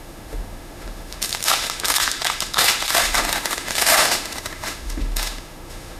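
A foil trading-card pack being torn open and its wrapper crinkled by hand: a dense run of crackles from about one and a half seconds in until near the end, sharpest around four seconds in.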